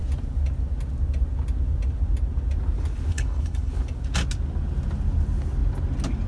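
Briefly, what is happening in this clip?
In-cabin noise of an automatic car driving slowly: a steady low rumble of engine and tyres, with a few faint irregular clicks.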